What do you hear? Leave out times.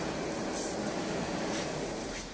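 Chain-link fence weaving machine running with a steady, loud mechanical clatter and a low hum underneath.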